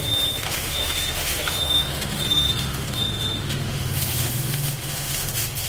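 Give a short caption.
Water spraying from a handheld salon shower head onto hair and running off into a shampoo basin while the hair is rinsed.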